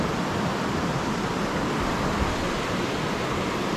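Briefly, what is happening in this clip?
Steady rush of a rocky mountain creek cascading over boulders.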